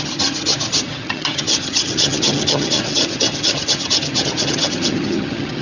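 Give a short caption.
Peeled bottle gourd being grated on a stainless steel grater.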